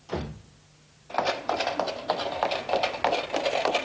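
Quick footsteps running on cobblestones, starting about a second in and going on as a fast, even patter.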